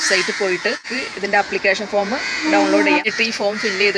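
A woman talking, her voice pausing briefly about a second in.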